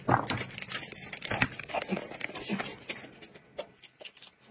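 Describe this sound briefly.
Close-miked eating sounds: irregular chewing, mouth clicks and smacks, with a few brief rustles.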